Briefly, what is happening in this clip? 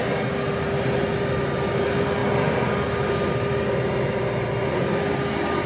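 Kirby Heritage upright vacuum cleaner running as it is pushed over a rug: a steady motor-and-fan whine over a constant rush of air.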